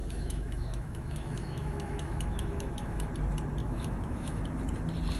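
Antique silver verge-fusee pocket watch by George Byfield, London, circa 1775, ticking: the quick, even, faint ticks of its running verge escapement, over a low background rumble.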